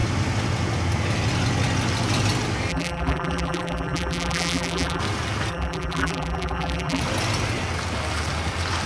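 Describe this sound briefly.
1970 Buick LeSabre's V8 with a four-barrel carburettor running at low revs as the car pulls out and rolls slowly through a turn, fading slightly as it moves away.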